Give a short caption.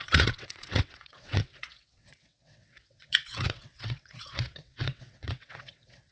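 Semi-melted ice being bitten and chewed with a soft to medium crunch, in runs of rapid crunches separated by short pauses.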